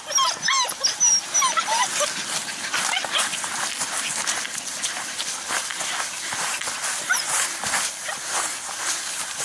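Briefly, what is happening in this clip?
Bohemian Shepherd (Chodský pes) puppies whining and yipping in play.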